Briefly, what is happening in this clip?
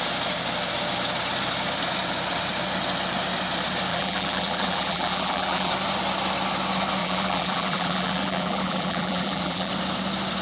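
John Deere 5050D tractor's diesel engine running steadily as it drives a front-mounted paddy reaper, its cutters and toothed conveyor working through standing rice.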